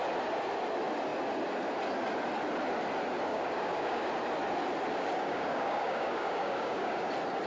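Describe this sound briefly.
Freight train of tank wagons rolling past close by: loud, steady wheel-and-rail noise.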